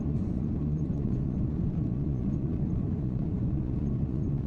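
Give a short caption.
Cabin noise inside an Airbus A330-243 taxiing, its Rolls-Royce Trent 700 jet engines running.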